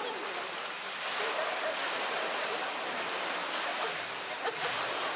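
Pool water sloshing and splashing as a polar bear wades and pushes a plastic barrel about in the water, with a couple of short sharp sounds, one near the start and one about four and a half seconds in.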